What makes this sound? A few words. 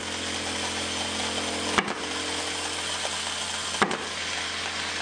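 tack nailer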